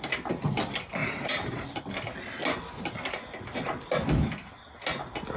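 Steady high insect trill in the background, with a few sharp clicks scattered through it and a low thump about three and a half seconds in.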